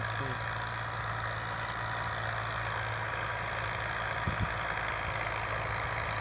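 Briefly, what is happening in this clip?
Fiat 480 tractor's three-cylinder diesel engine running steadily under load, pulling a rotavator through dry soil. It grows louder as the tractor comes closer.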